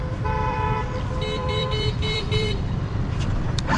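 Vehicle horns in street traffic: one horn held for about a second and a half, overlapped by a run of about five short toots, over a steady low rumble of engines and road.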